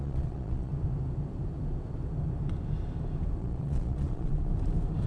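Steady low rumble of a car's engine and tyres heard inside the moving car's cabin, with a few faint ticks.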